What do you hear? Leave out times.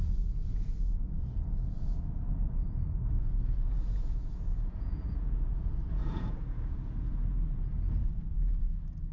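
Cabin sound of a Kia Sorento hybrid with a 1.6-litre turbocharged four-cylinder petrol engine, driving: a steady low rumble of engine and road, with short bursts of higher hiss now and then.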